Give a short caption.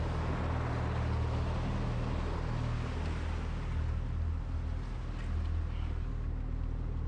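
Boat's outboard motor running steadily under way, with wind and water rushing past.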